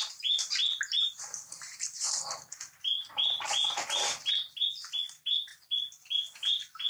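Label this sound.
animal chirping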